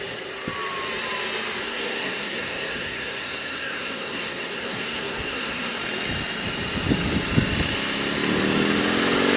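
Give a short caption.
BMW R18 Transcontinental's big boxer twin running under way.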